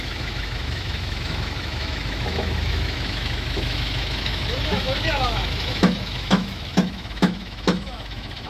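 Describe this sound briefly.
Vehicle engine idling steadily.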